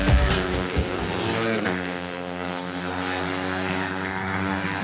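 Small racing motorcycles passing at full speed, loudest at the start, then their engine note carries on steadily as they pull away down the straight.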